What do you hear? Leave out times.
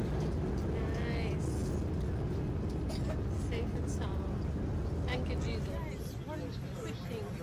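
Jet airliner landing, heard from a cabin seat by the wing: a loud, steady rumble of engines and runway noise.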